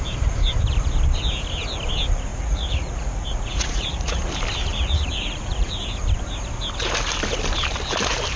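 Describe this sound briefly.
Birds chirping continuously in many short, quick calls, over a low rumble of wind buffeting the microphone.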